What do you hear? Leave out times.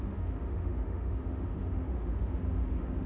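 Container ship's engine heard as a steady low rumble with a faint, even hum.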